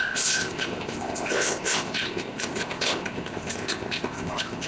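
Noodles being slurped and chewed: a few short, hissing slurps, the loudest about one and a half seconds in, between quieter chewing sounds.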